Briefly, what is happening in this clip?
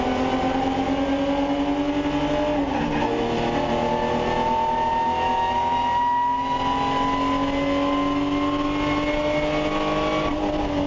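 Holden VT Commodore's V6 engine racing under load, heard from inside the cabin.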